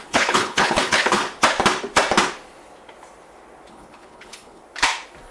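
Pneumatic upholstery staple gun firing staples through seat webbing into a wooden chair frame: a rapid run of about a dozen sharp shots over some two and a half seconds, then a single sharp knock near the end.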